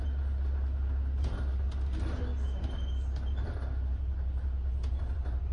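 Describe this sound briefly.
Double-decker bus heard from inside on the upper deck while driving: a steady low rumble of the engine and drivetrain, with scattered short clicks and knocks from the cabin.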